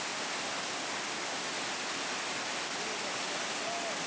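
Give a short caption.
Waterfall rushing steadily: a loud, even noise of falling water with no break.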